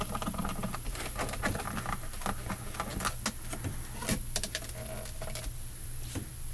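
Light clicks and taps of clear stamps being set down on card stock and handled inside a MISTI stamp positioning tool, with one sharp click about four and a half seconds in.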